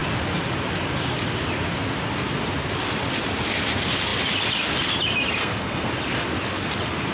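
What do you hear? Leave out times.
Steady outdoor riverside background hiss.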